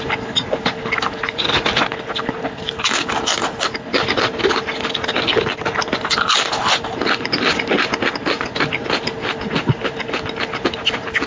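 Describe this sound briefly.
Close-miked eating of crispy fried tacos dipped in broth.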